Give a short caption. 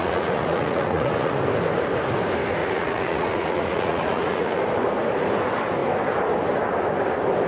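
Steady jet noise from a formation of Aermacchi MB-339 jet trainers flying overhead, with a crowd of spectators talking underneath.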